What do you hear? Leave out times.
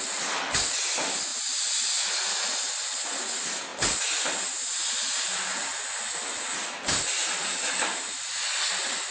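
Hypertherm Powermax45 plasma torch on a CNC table cutting steel plate.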